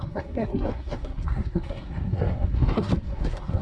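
Wind buffeting the microphone over open sea, a steady rumble with scattered short knocks and faint snatches of voice.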